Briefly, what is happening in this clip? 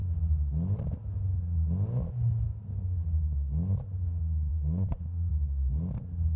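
Audi TT 225 Quattro's 1.8-litre turbocharged four-cylinder heard through a non-resonated XS Performance cat-back exhaust.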